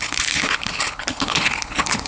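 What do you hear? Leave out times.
Black plastic parcel wrapping being torn open and crumpled by hand: irregular bursts of tearing and crinkling with sharp crackles and short pauses.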